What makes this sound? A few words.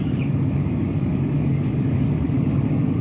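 peregrine falcon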